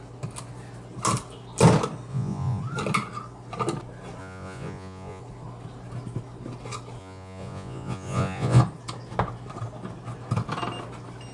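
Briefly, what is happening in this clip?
A metal electrical switch box being worked loose from its wall opening.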